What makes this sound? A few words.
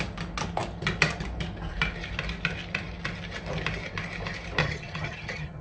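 spoon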